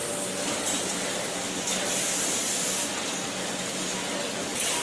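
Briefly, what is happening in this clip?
Tissue paper folding and converting machine line running: a steady mechanical clatter with fast, regular ticking.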